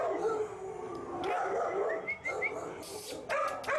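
Shelter dogs barking and howling, with a few short high yips about halfway through.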